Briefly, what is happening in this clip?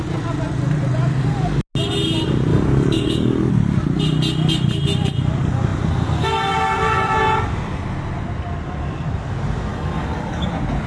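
A car engine running close by.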